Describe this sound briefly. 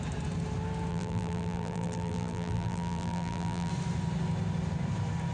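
Interior sound of a 2018 Higer diesel city bus with a Voith automatic gearbox, driving along: a steady, dense engine and road rumble heard from inside the passenger cabin. Over it a thin high whine holds steady.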